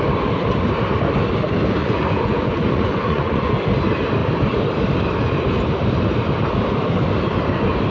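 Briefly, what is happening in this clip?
Passenger coaches of an Indian Railways intercity express passing close by at speed: a steady, loud rolling rumble and rattle of wheels on rails.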